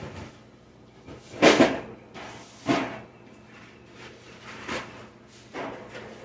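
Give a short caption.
Cardboard boxes of dry pasta being handled and set onto shelves, with irregular knocks, thuds and scuffs.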